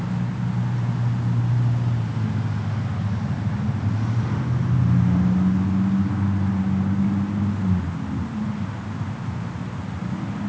White Bear Lake City Hall - Outside City Hall
Ambient sounds outside of the White Bear Lake City Hall. Highway 61 traffic, people coming and going from city hall, and the clock tower chiming can all be heard.